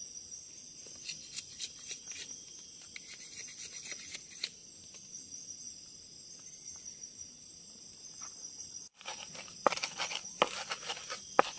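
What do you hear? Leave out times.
Night insects chirring steadily in a high band.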